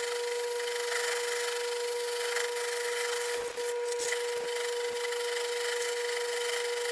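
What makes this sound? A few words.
lathe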